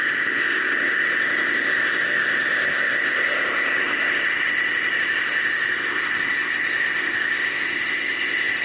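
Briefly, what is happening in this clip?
CNC mill's boring head cutting a cylinder bore in a Lotus 910 aluminium engine block, a loud, steady, high-pitched squeal.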